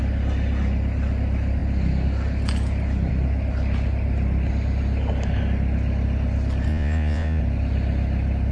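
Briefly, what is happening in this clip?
A steady low hum.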